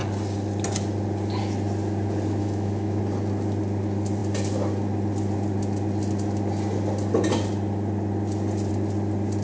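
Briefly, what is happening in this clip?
A wooden spoon and a spatula knocking and scraping against a frying pan in a few short clusters of clinks, over a steady low machine hum.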